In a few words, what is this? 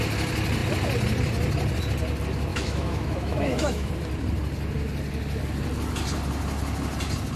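truck engine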